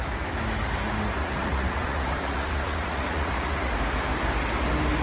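Steady hum of city road traffic from the streets below, with a low rumble underneath and no firework bangs.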